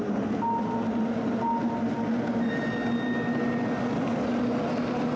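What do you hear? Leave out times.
Kyotei racing boats' two-stroke outboard engines running flat out together, a steady high drone.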